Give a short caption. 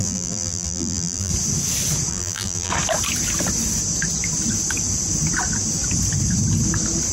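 Water sloshing in a plastic gold pan as it is swirled and dipped in a shallow creek while the gravel is rinsed out.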